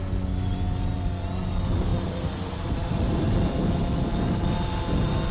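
DJI Phantom 3 Standard quadcopter's propellers whirring as it is flown in close, several steady tones that shift a little in pitch, over a heavy low rumble of strong wind on the microphone.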